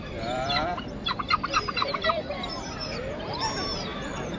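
Gulls calling: a quick run of short, sharp calls about a second in, then more scattered high calls.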